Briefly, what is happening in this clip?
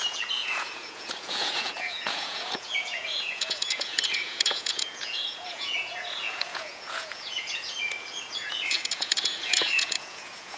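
Several birds chirping and singing at once: a busy chorus of short, high chirps and twitters that runs on with only brief lulls.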